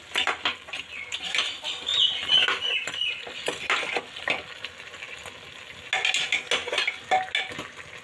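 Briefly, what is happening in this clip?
A metal ladle stirring and scraping pieces of cow feet in an aluminium pressure cooker, with irregular clinks and knocks against the pot over a light sizzle of the masala cooking.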